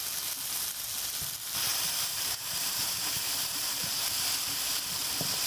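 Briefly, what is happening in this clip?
Sliced onions, spices and spice paste sizzling in hot oil in a cast-iron karai, with a spatula stirring and scraping through them.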